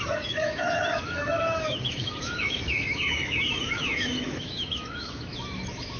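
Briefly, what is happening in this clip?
Many small birds chirping and calling continuously.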